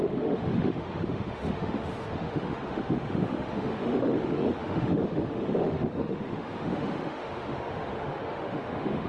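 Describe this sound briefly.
Wind on the microphone over the steady wash of ocean surf breaking on the beach.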